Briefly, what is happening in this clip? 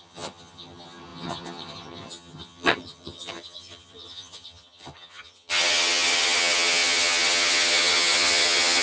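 Light clicks, taps and scrapes of hand work on a steel knife blade.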